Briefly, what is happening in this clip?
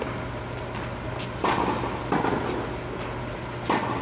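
Tennis balls struck by rackets and bouncing on the court during a rally: about five sharp strikes.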